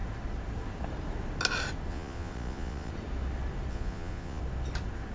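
Metal cutlery clinking against a plate of rice: one sharp clink about one and a half seconds in and a fainter click near the end, over a steady low background rumble.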